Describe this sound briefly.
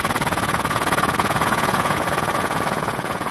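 Steady roar of a large waterfall.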